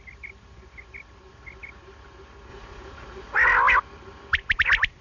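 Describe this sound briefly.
Quail (batair) calling.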